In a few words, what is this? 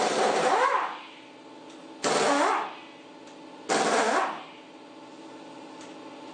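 impact wrench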